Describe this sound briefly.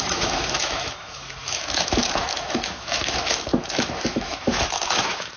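Plastic crinkling and rustling as it is handled, with many small crackles.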